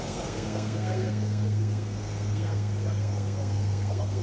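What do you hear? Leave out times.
Airport apron ambience: indistinct chatter from a crowd over steady engine noise.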